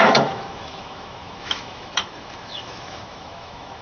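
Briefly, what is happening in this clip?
Steel leaf-spring pin and spacers being knocked together.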